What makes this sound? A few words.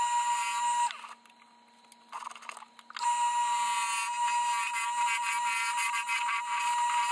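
wood lathe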